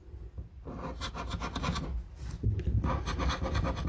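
A coin scratching the coating off a paper scratch card in quick repeated strokes. The scratching comes in two spells, starting about a second in and again just past halfway.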